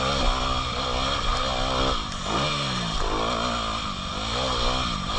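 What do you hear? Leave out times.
Motocross bike engine revving up and dropping back again and again, as when riding through the gears on a track.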